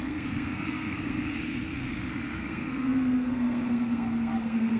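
Twin Commander's twin turboprop engines running as the aircraft rolls along the runway, a steady propeller drone over engine noise. About three seconds in the drone gets louder and steps slightly lower in pitch.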